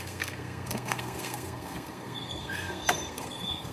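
Hands rummaging in a cardboard box: rustling and light knocks, with a few brief squeaks and a sharp click about two and a half seconds in, over a steady low hum.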